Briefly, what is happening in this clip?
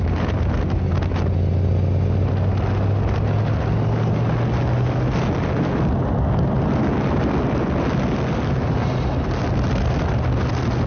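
Motorcycle engine running at road speed, heard from the saddle, with heavy wind noise on the microphone.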